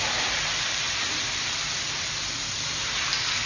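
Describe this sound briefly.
Steady hiss of a garden hose's water jet spraying onto an elephant's wet back and splashing off.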